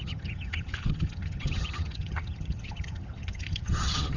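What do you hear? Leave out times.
Mallard ducklings peeping: many short, high peeps from several chicks, overlapping and irregular.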